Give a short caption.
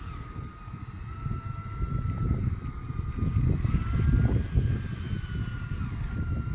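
Boat engine running with a low rumble that swells and eases, while wind buffets the microphone. Over it runs a thin whine that wavers slowly in pitch.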